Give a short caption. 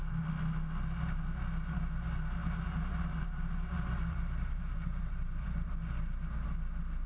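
Off-road 4x4's engine running steadily at an even pace, with no revving, heard close through a camera mounted on the vehicle's body.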